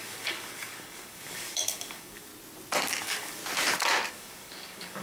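Someone handling a metal cigarette lighter and cigarette after lighting up: a handful of short, sharp clicks and knocks, the loudest just after three and a half seconds in.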